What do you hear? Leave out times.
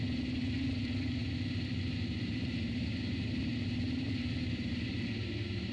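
Motors and propellers of a remote-controlled camera aircraft, heard from on board, buzzing steadily in flight with small shifts in pitch as it manoeuvres.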